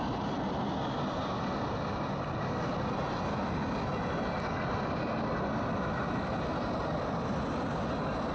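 Freight train rolling past: the steady rumble and rattle of the freight cars on the rails, with no clear changes.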